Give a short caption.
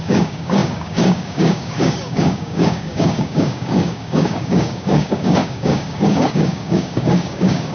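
Steam locomotive exhaust chuffing as it gets under way.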